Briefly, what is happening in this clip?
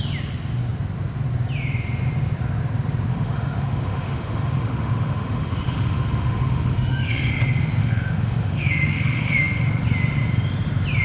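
Birds calling over and over: short notes that each slide down in pitch, coming in quick runs, over a steady low background hum.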